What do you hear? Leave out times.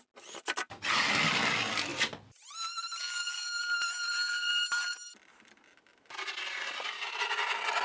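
Scraping and a few sharp clicks from work on the foam backer board.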